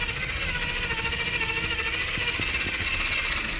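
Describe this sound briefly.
Small RC crawler's electric motor and two-speed gearbox whining as it drives through snow. The pitch wavers up and down as the throttle and load change.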